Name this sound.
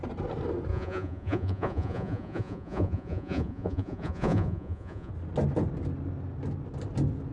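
metal box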